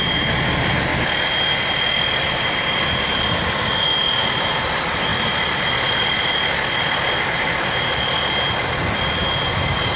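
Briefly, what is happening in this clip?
A building fire alarm sounding a high beep over and over.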